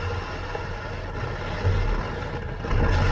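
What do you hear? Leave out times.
Kawasaki motorcycle engine running while ridden slowly, its pitch rising and falling with the throttle, with wind buffeting the helmet-mounted microphone in surges.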